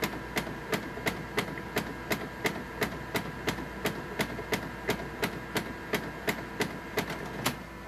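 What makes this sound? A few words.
printer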